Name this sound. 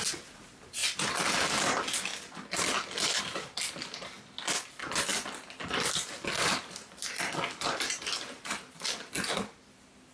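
plastic bag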